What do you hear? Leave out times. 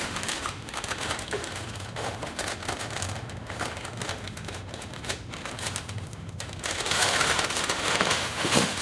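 Crinkling and rustling of a clear plastic bag and paper as a kit manual and decal sheet are handled.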